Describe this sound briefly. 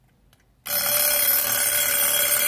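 Old Junghans mechanical wind-up alarm clock.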